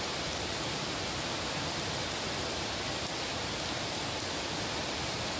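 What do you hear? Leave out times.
Heavy rain pouring steadily onto a paved yard and palm leaves, an even, unbroken hiss of falling and splashing water.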